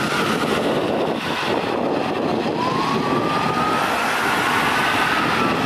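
A fire truck's siren wails twice, rising slowly and then falling, over the steady rush of traffic on a wet road.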